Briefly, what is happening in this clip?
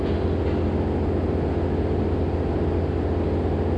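A large electric cooling fan running with a steady hum and drone, with a few faint clicks from the milking equipment.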